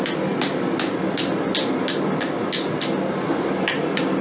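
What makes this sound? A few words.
hammer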